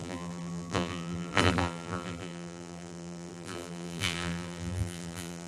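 A few light knocks and clicks as hand tools are picked up and set down on a primed wooden window sill. The first knock, right at the start, is the loudest; others follow about a half, one and a half and four seconds in.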